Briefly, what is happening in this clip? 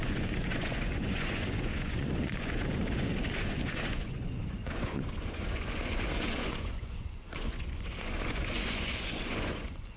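Wind rushing and buffeting on a bike-mounted action camera's microphone, with the rumble of tyres rolling over a loose gravel trail at speed. It eases briefly a few times.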